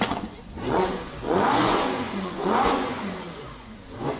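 Lamborghini Huracán's V10 revved while the car stands still: about four quick blips, the pitch rising and falling roughly once a second.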